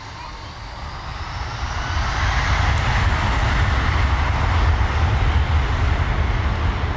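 Airbus A321 jet engines spooling up to takeoff power as the airliner begins its takeoff roll. The sound climbs over about two seconds into a loud, steady jet roar with a deep rumble.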